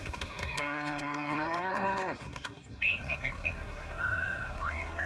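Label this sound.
cow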